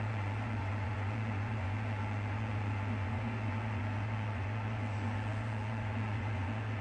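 Hoover Dynamic Next washing machine humming steadily with its drum at rest: the drain pump emptying the water after the cool-down, before the intermediate spins.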